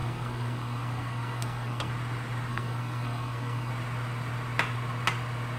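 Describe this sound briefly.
Steady low hum of kitchen room tone with a few light clinks as a spatula and a plate touch a stainless steel pan of stew.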